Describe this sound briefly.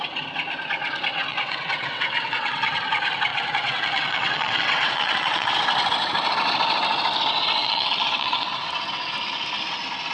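Sound-decoder recording of a Class 47 diesel's Sulzer engine, played through a small double iPhone speaker in an OO-gauge model locomotive: the engine runs under power with its pitch rising and falling, mixed with the model's wheels rattling on the track.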